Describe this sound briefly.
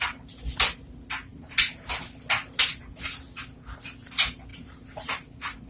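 Soapy sponge squeezed and squished in a bowl of thick Mr Clean lemon and bubble bath suds.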